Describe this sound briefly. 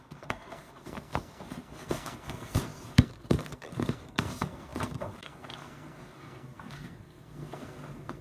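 Stiff vinyl contact-paper sheet being handled and smoothed down onto a desk top.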